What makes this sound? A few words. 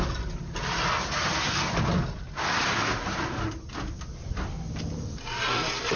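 handling noise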